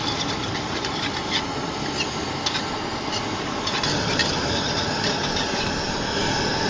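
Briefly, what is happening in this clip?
Metal spatula scraping and clicking against a steel wok as fried rice is stir-fried.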